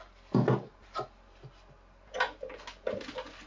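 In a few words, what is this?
drill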